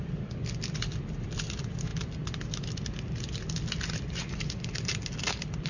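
Foil wrapper of a Panini Fortnite Series 3 trading-card pack crinkling and crackling as it is handled and torn open by hand. A steady low hum runs underneath.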